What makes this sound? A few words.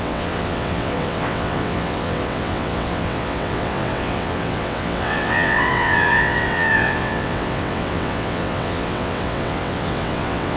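rooster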